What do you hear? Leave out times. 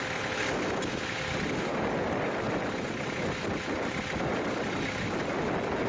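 Steel wheels of a long rake of coal hopper wagons rolling past on the rails: a steady, unbroken rolling noise.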